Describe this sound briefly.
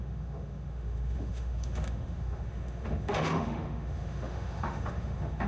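Tracked excavator's diesel engine running steadily under load.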